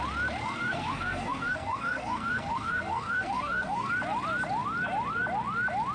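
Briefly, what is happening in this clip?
Ambulance siren on a Hyundai H-1 ambulance, sounding in fast yelp mode.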